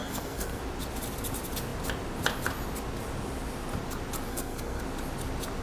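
Vegetable peeler scraping the skin off a yam in quick strokes: a run of short, irregular scrapes and light clicks.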